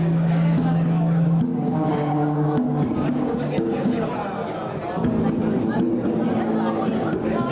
φοιτητικό κέντρο πανεπιστημιου βουτών, Iraklio, Greece - primal jam
You're listening to a primal, unplanned jam that took place in fititiko kendro, university of Crete. The jam was organized by a group of people in the context of a festival called Makrovoutes. People who attended the festival contributed with guitars, drums, lute and other instruments. I used an h1n zoom recorder.